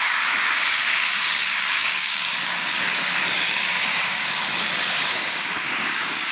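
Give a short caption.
A Dornier 228-212's twin Honeywell TPE331 turboprop engines running loud and steady as the aircraft taxis.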